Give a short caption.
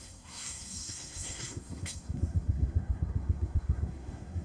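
Freight train passing close at speed behind a GE AC44C6M lead locomotive and a string of trailing diesel units.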